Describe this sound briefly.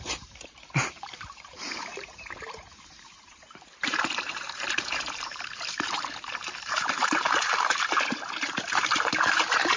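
Water from a garden hose splashing and trickling into a shallow plastic kiddie pool.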